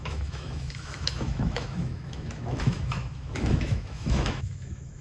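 Scattered light clicks and knocks of a power feed unit being lifted off the end of a Bridgeport milling machine's table and handled, stopping about four and a half seconds in, over a steady low hum.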